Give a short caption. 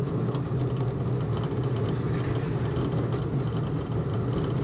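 Super Railway travelling steel coaster train running along its track: a steady, loud rumble of the wheels on the steel rails, with light clattering of the cars throughout.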